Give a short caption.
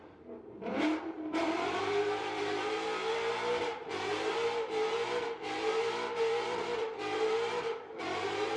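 Ford Mustang engine held at high revs in a burnout.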